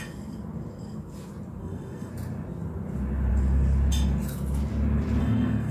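A few light clinks of a spoon against a plate as puffed rice and cheese are stirred, with a low rumble swelling up about halfway through and easing off.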